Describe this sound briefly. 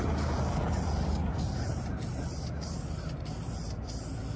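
Aerosol spray-paint can spraying black paint onto plastic trim in several short bursts of hiss, over a low steady hum.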